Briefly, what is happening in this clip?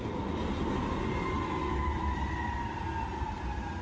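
Tram pulling away and running on street track: the electric traction motors' whine rises in pitch as it speeds up, over a steady rumble of wheels on the rails.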